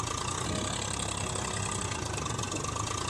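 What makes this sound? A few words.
truck engine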